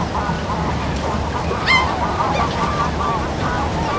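A flock of birds calling, many short overlapping calls, with one louder call about one and a half seconds in.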